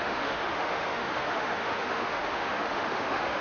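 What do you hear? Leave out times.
Mountain creek flowing: a steady, even rush of water.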